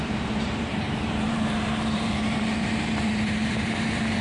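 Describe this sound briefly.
Steady road traffic noise.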